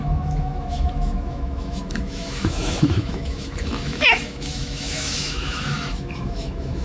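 Turkish Angora cat gives one short meow about three and a half seconds in, sliding quickly down in pitch.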